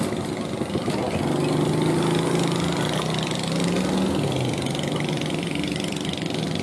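Fishing boat engine running steadily over the wash of surf; about halfway through its pitch drops as the throttle eases.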